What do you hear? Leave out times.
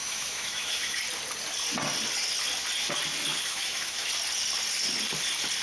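Water splashing and sloshing as jellyfish are handled and rinsed by hand on a flooded floor, with scattered small clicks and a few knocks.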